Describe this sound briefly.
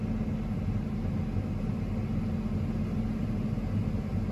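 Steady drone of diesel farm machinery heard from inside a tractor cab during corn harvest, an even engine hum with a constant low tone that holds level throughout.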